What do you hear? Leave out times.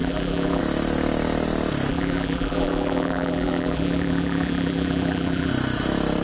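KTM 350 dirt bike's single-cylinder four-stroke engine being ridden, its pitch stepping up and down with throttle and gear changes.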